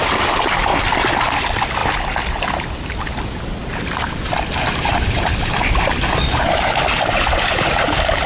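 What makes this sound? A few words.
dog splashing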